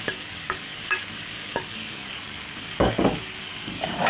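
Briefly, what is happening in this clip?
Vegetables and leftover rice sizzling in a frying pan while being stirred.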